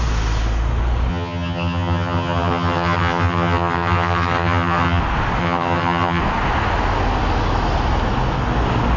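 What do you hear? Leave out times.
Car engine running at a standstill in traffic.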